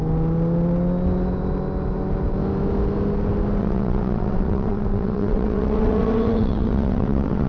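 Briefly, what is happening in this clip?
Motorcycle engine running under way.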